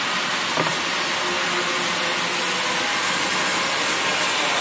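Commercial vegetable slicing machine running: a steady mechanical whir and hiss, with a single short knock about a second in.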